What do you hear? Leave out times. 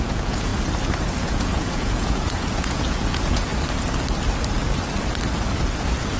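Steady rain falling: an even hiss full of small, scattered drop ticks, with no change in strength.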